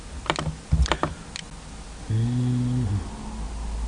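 Computer keyboard keystrokes, a handful of separate clicks in the first second and a half. Then a short, steady hummed "mm" from a man's voice, lasting under a second.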